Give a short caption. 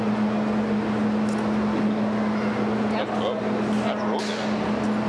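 Indistinct conversation at a table over a steady low hum, with a couple of light clinks of forks on plates.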